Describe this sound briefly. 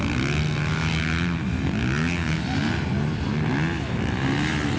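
Several vehicle engines revving and accelerating at once, their pitches repeatedly rising and falling and overlapping, over a steady low engine drone.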